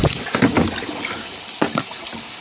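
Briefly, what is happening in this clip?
2002 Nissan 5 hp four-stroke outboard running steadily in a water test tank.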